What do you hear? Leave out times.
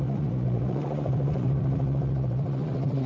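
Helicopter engine and rotor running, heard from inside the cabin.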